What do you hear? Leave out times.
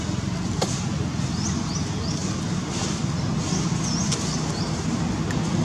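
Outdoor background: a steady low rumble throughout.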